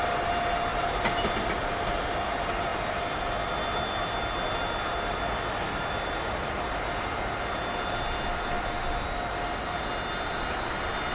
Tupého, Bratislava, Slovakia - Night activity in train yard Bratislava - hlavné
Night activity in train yard Bratislava - hlavné: railway worker with radio stanidng and waiting at rail switches; a train stops, honks the horn and pushes the carriages back, all the commands for the engine engineer can be heard through the radio of the railway worker; commands via station loudspeaker; the worker turns the rail switches; single engine comes and returns back.
Bratislava, Bratislavský kraj, Slovensko, 24 March 2016